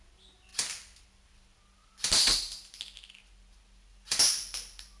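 E&C 604 airsoft electric rifle (M4-style AEG) firing single shots, three in all: a fainter one about half a second in, then louder ones about two and a half and four and a half seconds in. BBs are striking small plastic targets on a tiled floor.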